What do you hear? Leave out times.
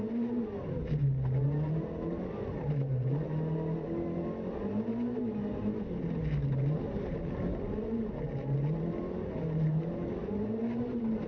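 Renault Twingo rally car's engine heard from inside the cabin, revving hard and dropping back again and again as the driver accelerates, shifts and lifts through the turns.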